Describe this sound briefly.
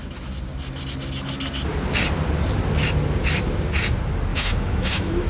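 Sandpaper rubbing by hand over a small black plastic drill part in steady back-and-forth strokes.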